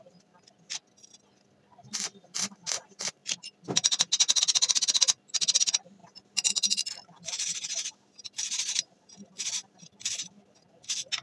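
Slag being scraped and brushed off a fresh stick weld on steel rebar: a series of scratchy metal-on-metal strokes that come in rapid runs near the middle, with single strokes before and after.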